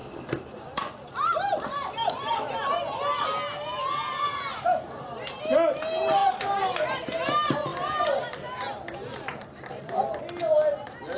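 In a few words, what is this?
cheering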